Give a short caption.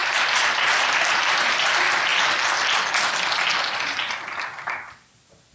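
Audience applauding.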